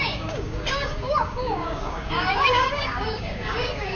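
Children's voices calling out and chattering during play, with no clear words, over a steady low background rumble.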